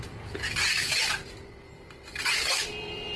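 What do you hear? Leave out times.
Table knife cutting through a steamed dhokla in a metal plate. The blade clicks and scrapes against the plate in short strokes, repeated at uneven intervals.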